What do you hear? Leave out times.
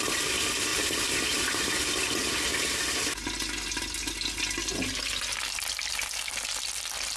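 Gyoza sizzling as they fry in hot oil in a Tefal non-stick frying pan.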